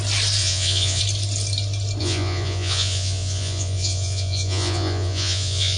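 Juice trickling and dripping into a ceramic plate as grated vegetable is wrung out in a cloth by hand, faint.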